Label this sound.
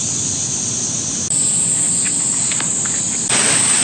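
cicada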